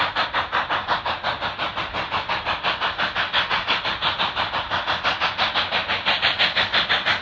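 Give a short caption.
Denver and Rio Grande Western K-36 coal-burning steam locomotive working its train.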